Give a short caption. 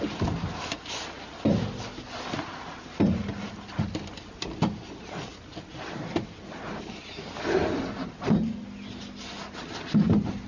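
Nylon fabric rustling as a black stuff sack is packed with gear and closed. Irregular knocks and thumps throughout as items and the sack bump against a plastic truck-bed liner.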